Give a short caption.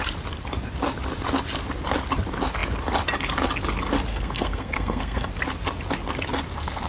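Close-up eating sounds: crisp crunching bites into raw green Thai eggplants and chewing, an irregular run of sharp crunches and wet clicks with a few louder bites.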